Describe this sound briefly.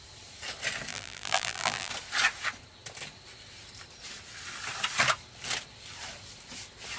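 Steel trowel scraping wet cement mortar, scooped from a pile on a plastic tarp and spread onto a brick wall, in irregular scrapes and taps with the tarp crinkling now and then.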